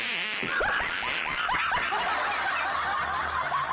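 High-pitched snickering laughter: a quick run of short squeaky laughs, several a second, that starts about a second in after a brief hiss.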